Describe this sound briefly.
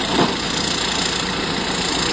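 Tractor engine running steadily, driving a firewood processor.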